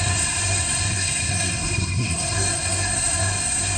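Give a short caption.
High-speed spindle of a CNC IC grinding machine running with a steady high whine as its small cutter grinds down the memory chip on an iPhone 6S logic board.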